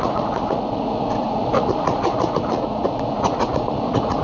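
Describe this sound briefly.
Runs of sharp clicks and snaps as a strip is pressed by hand into the channel of an aluminium frame, over a steady hum.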